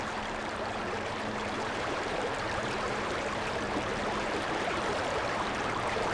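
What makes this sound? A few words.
stream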